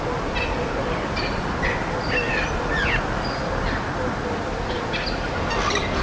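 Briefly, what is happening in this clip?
Bush ambience: a steady background hiss with scattered faint bird chirps and short whistles.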